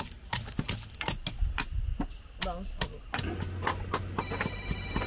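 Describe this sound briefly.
Stone pestle pounding garlic in a stone mortar: a run of sharp, irregular knocks.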